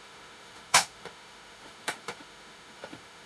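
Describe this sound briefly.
Cordless drill-driver worked on screws in a shower enclosure's metal wall jamb.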